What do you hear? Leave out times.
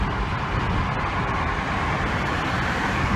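Loud, steady road and wind noise from a moving car.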